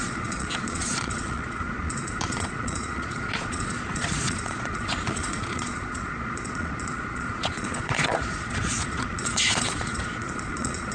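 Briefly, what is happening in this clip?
Pages of a glossy album photo book being turned by hand.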